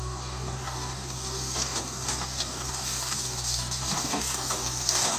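JCB backhoe loader's diesel engine running steadily under hydraulic load. About four seconds in its note changes, and a load of rock and soil pours from the bucket into a tractor trolley with a rattle of tumbling stones.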